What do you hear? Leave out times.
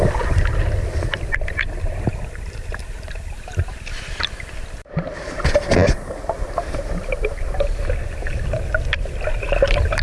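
Muffled river water heard with the microphone at and below the surface.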